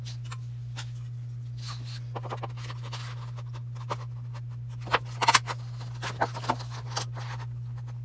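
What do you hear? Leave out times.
Paper being handled and rubbed flat on a craft table.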